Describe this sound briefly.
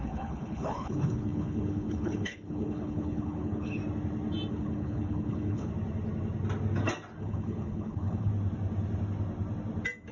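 Tyre-changing machine running with a steady motor hum while a car tyre is worked onto a steel rim, with sharp metallic clicks and knocks at irregular intervals.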